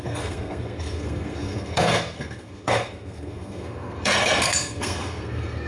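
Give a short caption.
Crockery and utensils clattering and clinking against each other and a steel sink as dishes are hand-washed, with a sponge scrubbing between the knocks. The clatters come irregularly, about ten in all, over a steady low hum.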